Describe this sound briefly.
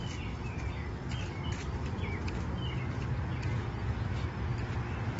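Outdoor trail ambience with small birds chirping and a steady low rumble.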